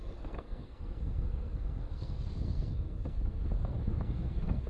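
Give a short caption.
Wind buffeting the microphone of a bike-mounted camera while riding, a loud low rumble throughout, with frequent sharp clicks and knocks scattered through it.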